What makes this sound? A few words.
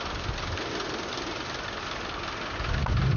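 vehicle engine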